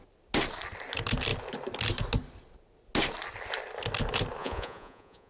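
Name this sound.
rifle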